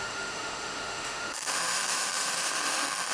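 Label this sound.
welder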